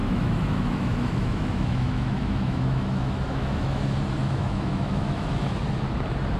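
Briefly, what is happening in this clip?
Steady road traffic noise.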